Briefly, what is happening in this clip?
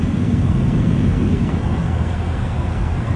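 Low, steady outdoor rumble of background noise.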